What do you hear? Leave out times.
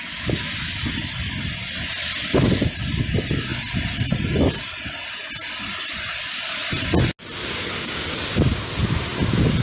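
Cyclone wind and rain: a steady hiss of wind-driven rain and wind.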